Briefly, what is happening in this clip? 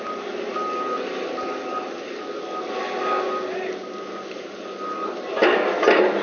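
Reversing alarm on site machinery beeping repeatedly over the running hum of heavy diesel plant.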